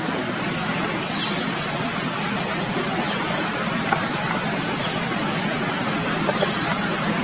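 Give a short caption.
Steady outdoor background hiss, with faint short high chirps now and then.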